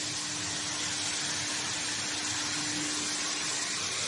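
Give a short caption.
Mushroom net washing machine running: a steady hiss of water spraying from rows of nozzles onto the net, over a steady motor hum.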